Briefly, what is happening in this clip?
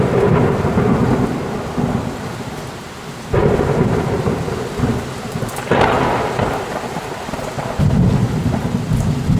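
Thunderstorm: steady rain with repeated thunderclaps and rumbles that begin abruptly.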